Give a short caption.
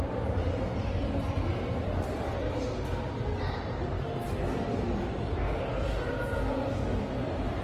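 Indistinct chatter of visitors in a large indoor hall, over a steady low rumble.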